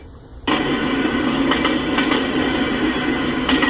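Freight cars of a long train rolling past, a steady noise of wheels on rail with a few sharp clicks. The sound drops out for about half a second near the start.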